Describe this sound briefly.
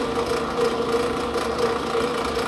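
Belt grinder grinding a steel blank of 80CrV2, a steady hissing grind that eases off briefly a few times.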